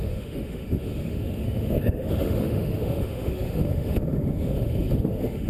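Mountain bike rolling fast over a wooden-plank boardwalk, its tyres and frame rattling in a rapid clatter, mixed with heavy wind rumble on the action-camera microphone.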